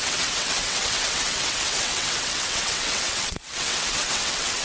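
Steady, loud hiss of heavy rain and tyre spray heard from inside a car driving at highway speed. It breaks off with a click near three and a half seconds in, then resumes.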